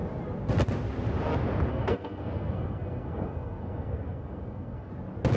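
Fireworks bursting: a sharp double bang about half a second in, a single bang about one and a half seconds in and another double bang near the end, over a continuous low rumble.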